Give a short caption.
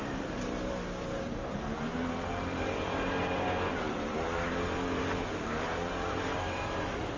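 City street traffic: cars and other vehicles running past, their engine notes rising and falling as they pull away and slow down.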